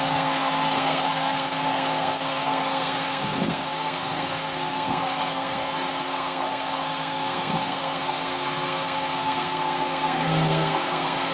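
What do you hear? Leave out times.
Electric wood lathe running steadily, a hum of several constant tones.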